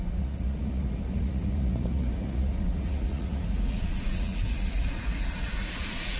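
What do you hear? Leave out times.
Car driving on a rain-wet street, heard from inside the car: a low road rumble with tyres hissing on the wet surface.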